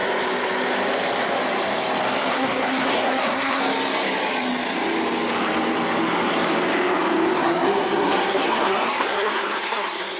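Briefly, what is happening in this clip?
A pack of Pro Truck race trucks' engines running at racing speed around a short oval track.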